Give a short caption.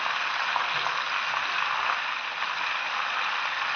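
A whole chicken shallow-frying in hot oil in a pan: a steady sizzle.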